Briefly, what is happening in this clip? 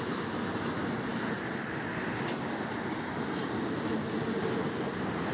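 Manifest freight train's cars rolling past steadily: wheels running on the rails under tank cars, covered hoppers and gondolas.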